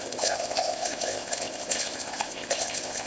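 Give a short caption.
Water trickling from thin clear feeder tubes into the PVC pipes of a hydroponic system, a steady running trickle.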